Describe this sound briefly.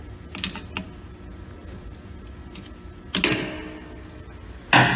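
Clicks and knocks of needle-nose pliers and hands working a rubber hose free in an engine bay.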